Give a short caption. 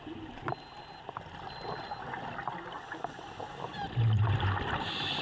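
Scuba diver breathing through a regulator underwater.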